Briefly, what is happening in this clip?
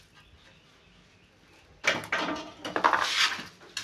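Scraping strokes on a rough concrete wall as a line is drawn along a spirit level.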